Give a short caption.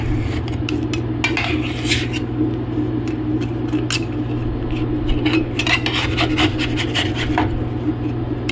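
Two steel spatulas scraping, chopping and tapping on a steel ice-cream-roll cold plate as the freezing ice-cream base is broken up into flakes. Irregular metal-on-metal clicks and scrapes run over a steady low hum.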